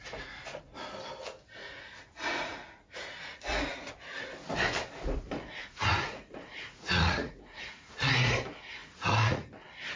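A man breathing hard from exertion during burpees and push-ups: short, forceful breaths about once a second that grow louder toward the end.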